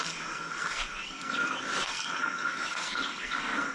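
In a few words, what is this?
footsteps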